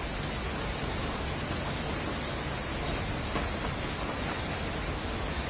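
Steady rain falling: an even hiss with a few faint ticks.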